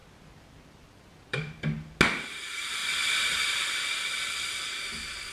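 High-pressure air bursting from a thin, flexible feed line on an HPA bottle: two clicks, then a sharp bang as the line gives way, followed by a loud hiss of escaping air for about four seconds that stops abruptly. The thin line cannot hold the bottle's pressure, so the bottle vents to the atmosphere.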